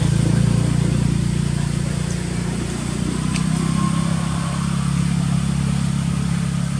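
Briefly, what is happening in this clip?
A steady low engine hum, like a motor vehicle idling.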